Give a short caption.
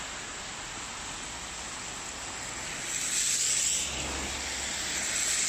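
Steady outdoor hiss of traffic on wet, snowy roads.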